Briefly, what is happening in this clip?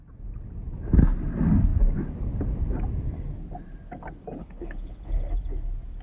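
Kayak moving on calm water, with paddle and water sounds over a steady low rumble that drops away briefly a few times.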